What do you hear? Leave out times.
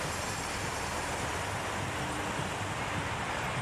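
Steady noise of dense motorway traffic streaming past on the carriageway alongside.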